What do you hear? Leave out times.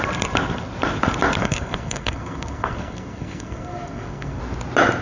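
A metal pipe used as a rolling pin is rolled over clay on a wooden tabletop, knocking and clinking irregularly against the wood.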